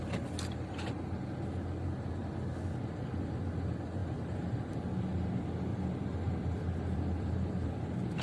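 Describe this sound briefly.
Steady low rumble of a car driving on a snow-covered road, heard from inside the cabin: engine and tyre noise with a few faint clicks.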